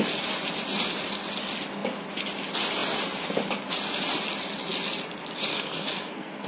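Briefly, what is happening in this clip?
Rustling and handling noise from garments being picked up off a pile, coming in several short bursts over a steady hiss.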